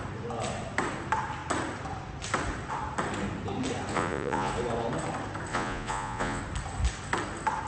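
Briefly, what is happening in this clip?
Table tennis multiball practice.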